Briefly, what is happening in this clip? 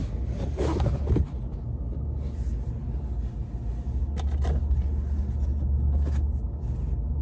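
Low rumble inside a car cabin, with scattered knocks, clicks and scraping handling noises.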